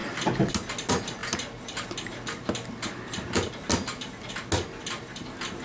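Brass parts of a c1915 New Haven tambour clock movement clicking and tapping against each other as the plates are worked together by hand and the pivots are nudged into their holes. The clicks are sharp and irregular, with four louder ones and many faint ones between.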